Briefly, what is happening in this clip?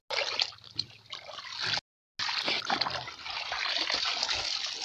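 Pond water splashing and dripping as floating azolla is scooped out with a basin and left to drain, with small clicks and knocks from handling. The sound cuts out completely several times for a moment.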